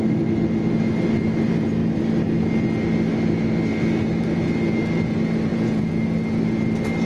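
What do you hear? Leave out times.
Jet airliner's engines at takeoff thrust, heard inside the cabin as the plane lifts off and climbs. A loud, steady drone carries a thin, steady high whine throughout.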